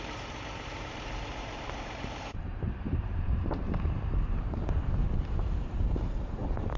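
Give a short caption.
Heavy-duty tow truck's diesel engine running steadily while it pulls a snow-buried semi out on its winch cable.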